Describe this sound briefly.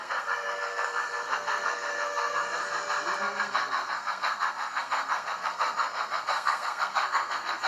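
Sound-equipped H0n3 model steam locomotive playing rapid, steady exhaust chuffs through its small onboard speaker as it pulls a freight train.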